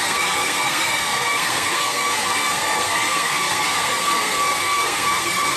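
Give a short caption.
Handheld hair dryer running steadily, blowing air onto hair: an even rush of air with a steady motor whine over it.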